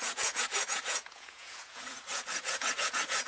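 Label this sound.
hand saw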